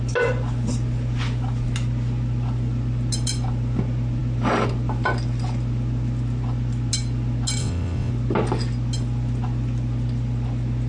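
Glass kitchenware clinking and knocking now and then, a sharp knock about half a second in and lighter clinks scattered after it, while corn kernels are spread by hand in a glass baking dish. A steady low hum runs underneath.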